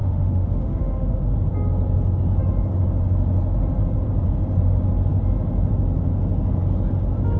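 Steady low road rumble of a moving car: engine and tyre noise at cruising speed.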